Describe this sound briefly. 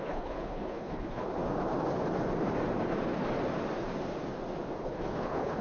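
Sea waves breaking on a sandy beach and washing up the shore.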